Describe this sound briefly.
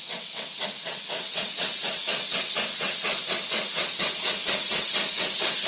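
ČSD class 555.0 steam locomotive 555.0153, a two-cylinder ex-German class 52 2-10-0, working hard on departure. Its exhaust beats come in a steady rhythm and grow louder as it approaches, with steam hiss.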